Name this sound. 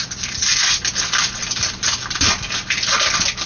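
card pack wrapper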